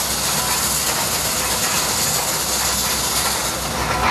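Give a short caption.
Steam crane's engine working as it hoists a clamshell bucket: a continuous hiss of steam over a low mechanical rumble.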